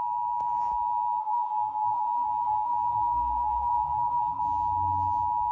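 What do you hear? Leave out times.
Emergency Alert System attention tone from an Eton radio's speaker: one steady, unbroken tone just under 1 kHz that opens a Required Monthly Test broadcast.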